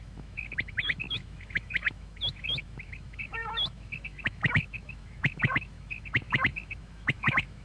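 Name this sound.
game bird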